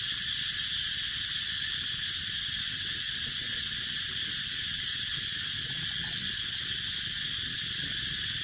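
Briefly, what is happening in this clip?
Steady, unbroken high-pitched insect chorus.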